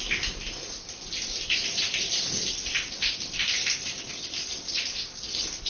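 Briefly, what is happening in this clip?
Water from a hand-held hose spraying onto a horse's coat and splashing and dripping onto a concrete floor.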